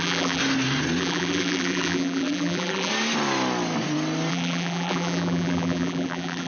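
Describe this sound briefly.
Jeep Wrangler engine running at low speed while the Jeep crawls over boulders.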